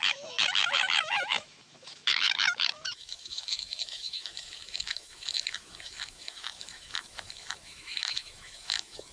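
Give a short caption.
Fennec fox chewing a piece of carrot.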